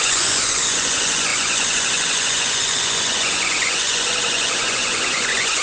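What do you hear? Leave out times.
A cordless drill drives a 3.5-inch carbide-tipped hole saw deep into a wooden beam, running steadily under heavy load with a whine that rises and falls. The saw is cutting hot enough to make the wood smoke and strain the drill.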